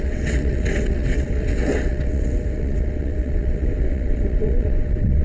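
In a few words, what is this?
fire apparatus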